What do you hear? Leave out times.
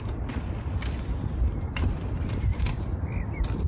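Wide metal landscape rake dragged back and forth over loose topsoil, scraping in irregular strokes as the ground is levelled for turf, with a few dull knocks.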